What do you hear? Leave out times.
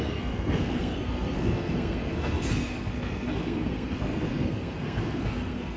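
Metro X'Trapolis electric train pulling slowly along the platform: a steady rumble of wheels on rail and a faint whine from the traction motors falling in pitch as it brakes.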